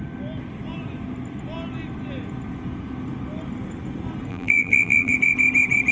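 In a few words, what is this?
whistle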